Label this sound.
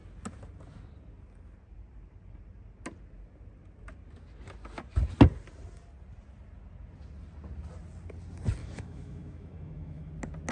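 car tailgate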